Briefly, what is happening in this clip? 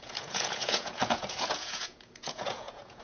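Foil-wrapped Bowman Platinum baseball card packs crinkling and tapping as they are lifted out of a cardboard hobby box and stacked, with a few sharper taps as packs are set down.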